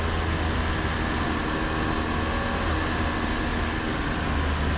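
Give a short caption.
Motorcycle engine running on the move, its note rising and falling gently as the bike speeds up and eases off through the bends.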